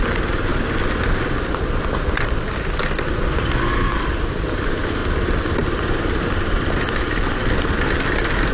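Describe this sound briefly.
Hero XPulse 200's single-cylinder engine running under way on a wet, broken road, mixed with heavy wind noise on the microphone and occasional sharp ticks.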